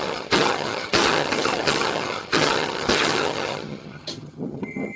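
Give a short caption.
M14 rifles fired by several shooters, single shots.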